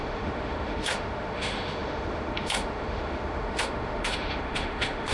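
Wet mud being scooped and squeezed by hand: short, sharp squelches and slaps, a few spaced out at first, then coming quicker from a little past halfway.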